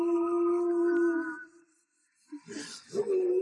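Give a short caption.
A woman wailing after being slapped, in two long, loud, held cries.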